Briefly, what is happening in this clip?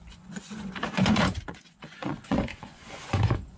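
Irregular knocks, clunks and scrapes of a Freightliner's plastic HVAC blower motor and fan cage being handled and lifted out of its dash housing.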